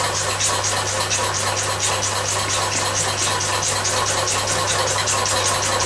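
1929 Meccano toy steam engine running under steam, its cylinder exhausting in a faint, fast, even ticking of puffs, about eight a second.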